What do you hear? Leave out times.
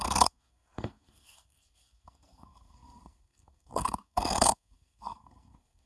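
Scissors snipping through the stitched seam of a thin woven shirt fabric: an irregular run of sharp snips, some in quick bunches, with fabric rustling between the cuts.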